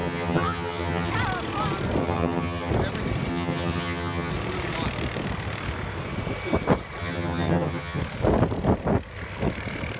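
A helicopter hovering low over the water, its rotor and engine running steadily under the outdoor noise. Irregular low thumps come near the end.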